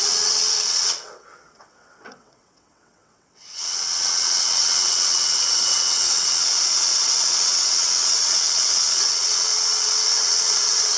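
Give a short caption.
Makita 18V cordless drill boring a bolt hole down through pine timber.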